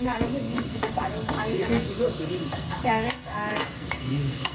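A steel spoon scrapes and clinks against the inside of a pressure cooker as chopped vegetables are stirred into onions and tomato frying in mustard oil. There are repeated sharp metal clicks and short squeaky scrapes over a steady sizzle.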